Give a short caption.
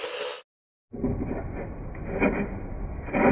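A bowl gouge cutting a wet spalted red oak bowl blank spinning on a wood lathe, shaping the tenon at its base. The scraping, shearing noise swells and fades with each pass of the tool.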